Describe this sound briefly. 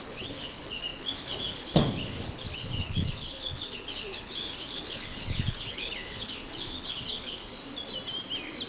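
Songbirds chirping and singing over a steady low outdoor background.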